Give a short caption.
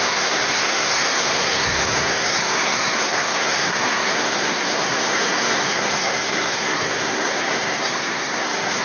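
Heavy rain falling steadily, a dense even hiss of a downpour on the ground, roofs and trees.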